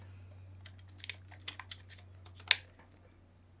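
A few short, sharp clicks and taps from hands handling an open laptop's chassis, the loudest near the end, then quiet.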